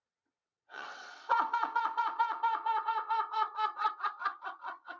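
A woman's belly laughter in a laughter-yoga exercise. After a held breath, a short breathy rush turns about one and a half seconds in into a loud, rapid run of 'ha-ha-ha' pulses, about five a second and steady in pitch, that thin out near the end.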